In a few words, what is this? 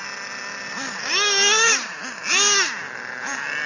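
nitro RC car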